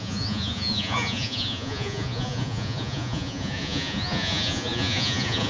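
Small wild birds chirping in short, quick high notes, a cluster about half a second in and more around three and a half to four and a half seconds in, over a steady low hum.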